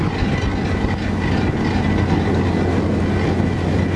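Ferry Azalea-maru's engines and machinery running, a steady low drone with a faint high whine above it.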